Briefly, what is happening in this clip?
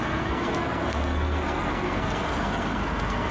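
Diesel engine of a Tatra Phoenix 8x8 dump truck running under load as the truck crawls off-road through brush, its pitch rising and falling.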